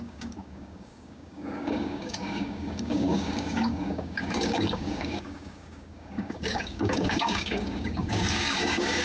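Water running from a bathroom tap into the sink in two spells, the first starting about a second in and the second, brighter one after a short pause past the middle.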